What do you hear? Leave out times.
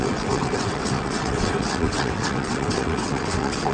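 Chicken curry cooking down in a pot on a stove: a steady low rumble, likely the burner, with faint sizzling crackles from the thick gravy.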